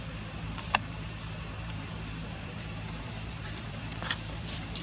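Outdoor ambience: a steady low mechanical hum, with a short high chirp repeating about every second and a half. A single sharp click about a second in is the loudest sound, and a few fainter clicks come near the end.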